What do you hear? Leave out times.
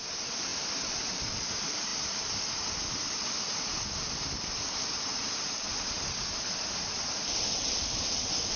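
Waterfall rushing.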